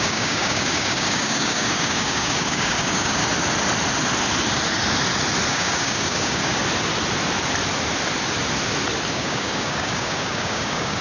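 Waterfall running in flood after heavy rain: a steady rush of falling water, easing a little about halfway through.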